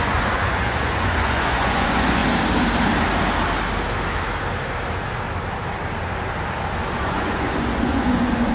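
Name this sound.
ambient noise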